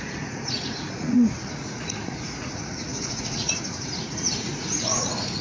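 A cat gives one short, slightly rising mew about a second in, with faint bird chirps in the background.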